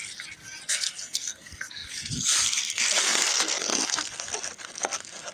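Footsteps on pavement with scattered clicks, and a rushing noise that swells and fades in the middle; a short loud burst near the end.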